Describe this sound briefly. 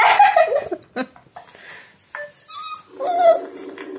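Puppy whining and yelping in short high-pitched cries as it struggles to get free of a cloth it is stuck in.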